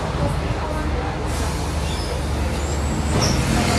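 City bus engine running with road noise, heard from inside the passenger cabin as the bus drives; the rumble grows a little louder near the end.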